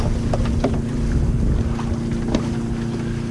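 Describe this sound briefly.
Wind buffeting the microphone and water rushing along the hulls of a Corsair F-27 trimaran under sail, over a steady low hum, with a few faint clicks.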